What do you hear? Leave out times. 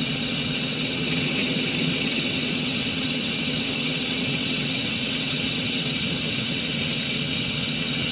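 Freezer compressor fitted to a small refrigerator running loudly with a steady hum and hiss, with the system open for a methyl flush to drive moisture out.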